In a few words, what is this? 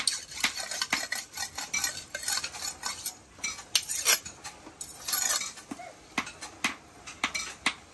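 knife sharpening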